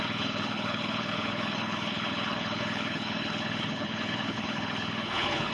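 V-twin engine of a Sabre lawn tractor by John Deere running steadily; about four and a half seconds in its even note changes and turns uneven.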